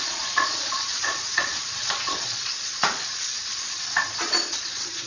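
A tempering of cumin seeds, chopped green chillies and curry leaves sizzling in hot oil in a frying pan while it is stirred, with scattered pops and clicks.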